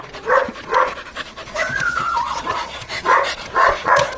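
Dog panting in quick, rhythmic breaths close to the microphone, with a short whine that falls in pitch about two seconds in.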